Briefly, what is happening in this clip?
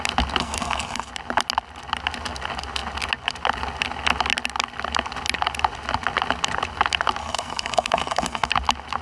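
Steady rain falling, with many sharp, irregular raindrop hits over a constant patter.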